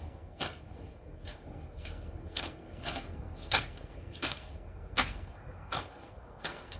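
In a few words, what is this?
garden tool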